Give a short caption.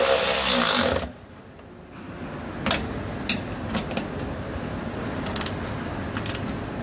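Cordless powered ratchet driving the mounting bolts of a train's pneumatic valve.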